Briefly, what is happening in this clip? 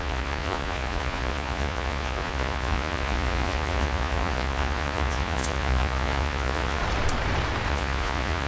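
Steady rain falling on a forest floor, with a low rumble beneath it and one short, louder knock late on.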